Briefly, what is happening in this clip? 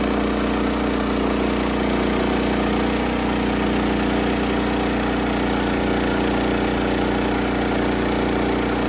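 Engine of a small portable sawmill running steadily at a constant speed.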